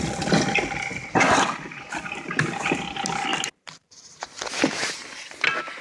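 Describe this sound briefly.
Toylander ride-on car's electric drive motor and gearbox whining steadily under way, with tyre noise from rolling over grass.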